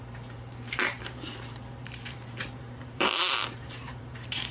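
Flarp noise putty pushed into its toy-toilet container, letting out a fart noise about three seconds in. A short sharp click comes about a second in.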